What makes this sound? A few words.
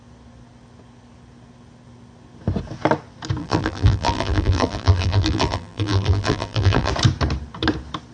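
typing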